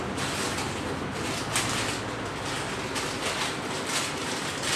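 Steady room hiss with a few faint, short soft rustles or clicks scattered through it.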